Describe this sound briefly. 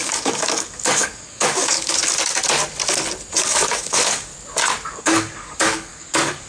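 Green bamboo pole being split lengthwise into strips.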